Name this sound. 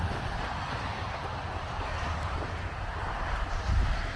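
wind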